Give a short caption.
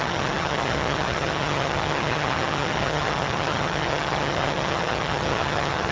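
Steady, even rushing outdoor background noise with no distinct calls or other events.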